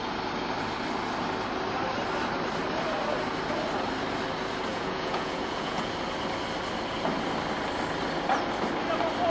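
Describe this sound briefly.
Heavy diesel engine of a mobile crane running steadily under load as it hoists a steel footbridge off a lorry trailer.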